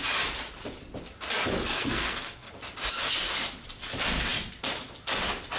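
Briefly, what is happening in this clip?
A metal file pressed and dragged into the expanded foam of an insulated concrete form wall, pushing an electrical wire down into a channel cut in the foam. It makes a series of irregular short scraping strokes, with a few dull knocks.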